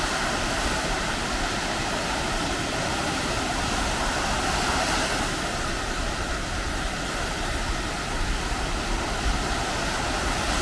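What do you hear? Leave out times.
Baltic Sea surf washing onto a sandy beach, a steady rush of waves with wind rumbling on the microphone.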